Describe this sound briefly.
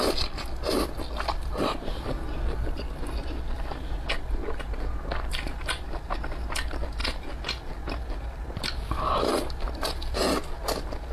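Close-miked eating sounds: biting into and chewing fried egg and instant noodles in broth.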